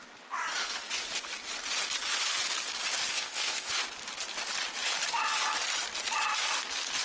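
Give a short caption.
Plastic tarp crinkling and rustling as it is thrown over a rope ridgeline and pulled into place.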